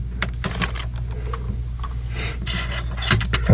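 A few small, sharp clicks from hand tools and a super glue bottle being handled, about half a second in and again near the end, over a steady low hum.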